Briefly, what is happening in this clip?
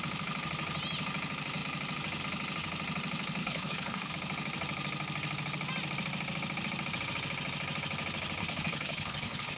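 Peter 16 hp stationary diesel engine running steadily under load with a fast, even knocking beat, belt-driving a wood saw.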